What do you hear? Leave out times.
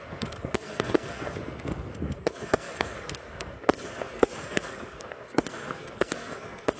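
Fireworks display fired without mortar shells, in a continuous rapid volley.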